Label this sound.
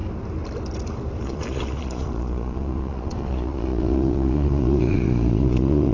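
motor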